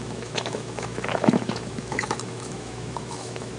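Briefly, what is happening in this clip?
Close-miked eating: biting into and chewing baked cream cheese tart, with many small crunches from the pastry crust and wet mouth sounds. A faint steady hum runs underneath.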